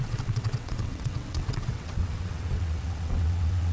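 Typing on a computer keyboard: a quick run of keystrokes, mostly in the first half. From about halfway a low, steady hum comes up underneath.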